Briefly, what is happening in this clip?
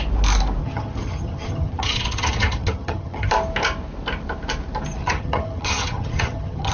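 Socket ratchet clicking in short runs of rapid ticks with pauses between, as the small bolts holding the cylinder head to the timing cover are undone.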